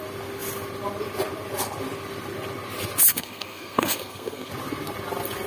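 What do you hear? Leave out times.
Handling noise from the recording phone or camera: fingers rubbing and knocking against it, with a few sharp clicks.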